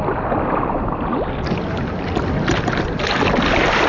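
Water splashing and rushing along a longboard surfboard as it moves through the sea, becoming busier, with sharp splashy crackles, from a little before halfway through.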